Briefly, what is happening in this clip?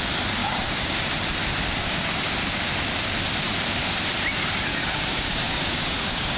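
Ocean surf breaking and washing up the beach: a steady, unbroken wash of waves.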